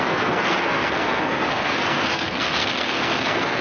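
Wind rushing hard over the camera microphone on a fast-moving motorbike, with the engine faintly underneath; it cuts off suddenly near the end.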